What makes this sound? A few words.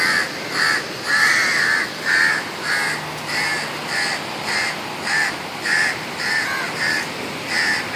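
crow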